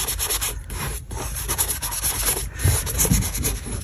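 Paintbrush scrubbing thick gouache mixed with gesso across a journal page, a soft dry rubbing in quick repeated back-and-forth strokes with a few brief pauses.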